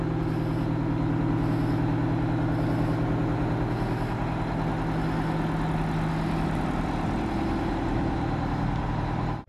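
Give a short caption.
Detroit Diesel 8V92 two-stroke V8 of an M1070 HET 8x8 truck running while the truck moves at low speed.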